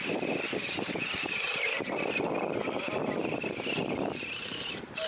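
Battery-powered RC scale crawler's motor and gears whining steadily as its tyres churn and splash through a muddy water pit. The whine drops out about five seconds in.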